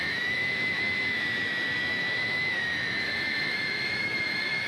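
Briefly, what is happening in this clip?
FPV drone's brushless motors and propellers, heard from the camera on board: a loud, steady high whine of several close pitches that drift up and down together as the throttle changes.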